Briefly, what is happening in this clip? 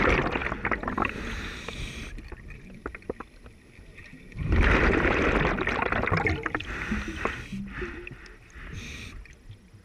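Scuba diver breathing underwater.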